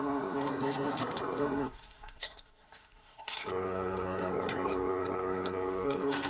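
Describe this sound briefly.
Water running from a camper's small sink tap into a metal basin, with a steady pitched hum from the water pump.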